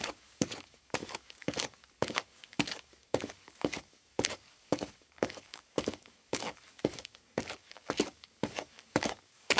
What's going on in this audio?
Sound effects > Human sounds and actions
Footsteps sneakers sample.